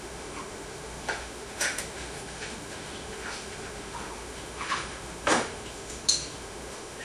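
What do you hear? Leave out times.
Scattered light clinks and ticks at an uneven pace.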